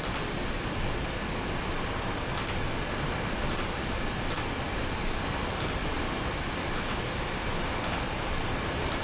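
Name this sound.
computer mouse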